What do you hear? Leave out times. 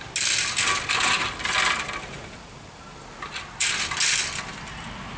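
Hard plastic model-kit sprues clattering against each other and the stack as they are lifted and set down by hand, in about five short bursts of rattling clicks.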